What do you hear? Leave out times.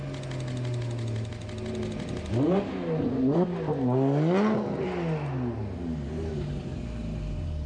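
Car engines revving up and easing off as cars drive past one after another.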